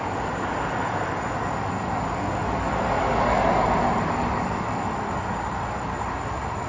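Distant vehicle rumble that swells to a peak about halfway through and fades again, over a steady thin high-pitched tone.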